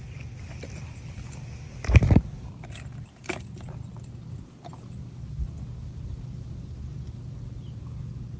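Handling noise on a phone microphone: a loud scuff or bump a little over one and a half seconds in, then a few lighter clicks, over a steady low rumble.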